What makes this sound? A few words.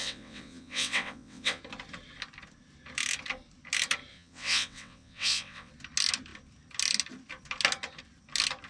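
ratchet wrench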